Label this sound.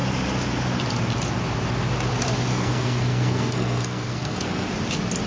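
vehicle engine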